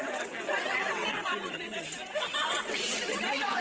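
Many people talking over one another: a lively chatter of overlapping voices, no single speaker standing out.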